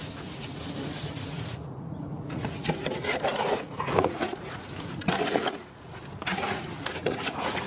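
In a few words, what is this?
shovel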